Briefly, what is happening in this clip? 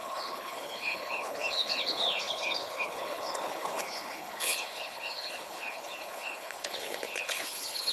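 Birdsong from several small birds.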